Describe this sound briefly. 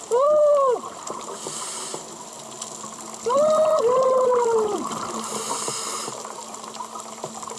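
Underwater sound.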